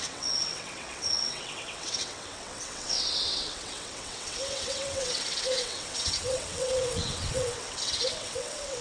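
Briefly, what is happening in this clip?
Several garden birds singing, with high chirps and trills throughout.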